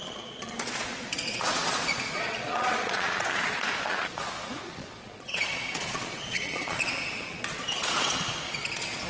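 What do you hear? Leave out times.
Badminton rallies: rackets striking the shuttlecock in a string of sharp cracks, with short high squeaks of court shoes on the floor.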